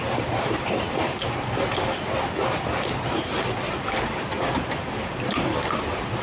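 A person chewing and eating soft boiled cassava, with small mouth clicks scattered through.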